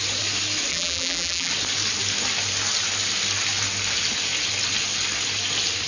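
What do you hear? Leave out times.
Tilapia frying in oil in a flat pan: a steady sizzle with scattered small pops.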